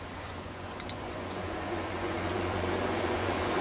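Two quick computer-mouse clicks close together about a second in, over a faint steady low hum.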